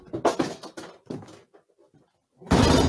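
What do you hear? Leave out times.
Hollow plastic shop mannequin being handled roughly and lifted away.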